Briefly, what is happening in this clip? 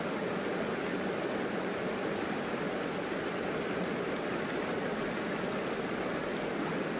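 Shallow river flowing over rocks: a steady sound of running water.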